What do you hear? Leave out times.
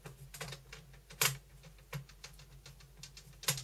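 Plastic screen bezel of a Dell Inspiron 14 3000 series laptop being pressed back onto the lid, its clips snapping into place in a dozen or so irregular sharp clicks.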